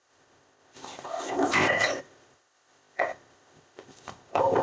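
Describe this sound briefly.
A glass marble rolling over painted wooden stair treads and old floorboards: a rumbling roll broken by sharp clicks and knocks. It comes in several separate runs with silent gaps between them, and the busiest clicking is late on.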